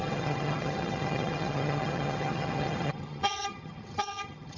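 A steady engine rumble cuts off about three seconds in. Then a car alarm sounds the horn in short, loud, evenly spaced honks, three of them about three-quarters of a second apart. The alarm is the crashed Mustang's.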